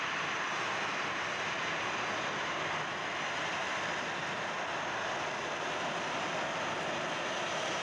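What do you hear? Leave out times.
Jet aircraft engines running loudly with a continuous roar and a thin high whine.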